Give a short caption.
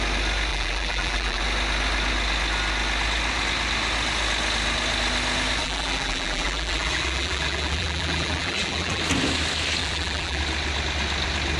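Heavy diesel engines of a Komatsu D65EX bulldozer and a Mercedes-Benz Actros 8x2 tipper truck running.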